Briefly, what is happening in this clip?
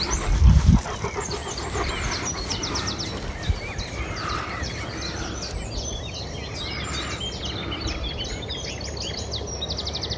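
Dawn chorus of many songbirds: overlapping chirps and calls with several rapid trills repeating through.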